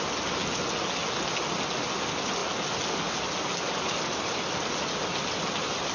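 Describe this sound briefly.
Steady rain falling, an even patter of many drops with no breaks or sudden sounds.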